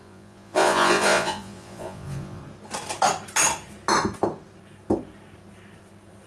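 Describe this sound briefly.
Dishes and bowls clinking and clattering in irregular knocks as they are handled, wiped with a cloth and set down on the counter and in a plastic dish rack.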